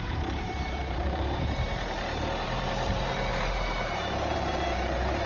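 Citroën Jumpy van's engine running at low speed as the van drives slowly over grass and pulls up close by.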